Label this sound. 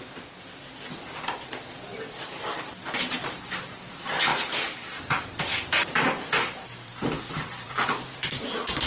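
toilet paper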